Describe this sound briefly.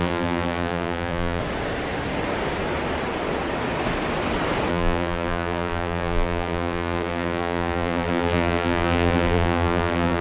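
Sea waves breaking and surging against a rocky shore.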